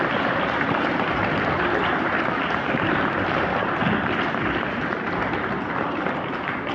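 Audience applauding: a dense, steady patter of many hands clapping that tails off near the end.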